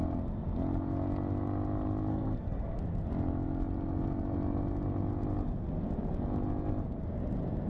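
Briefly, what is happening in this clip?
Dirt bike engine running under way on a sandy trail.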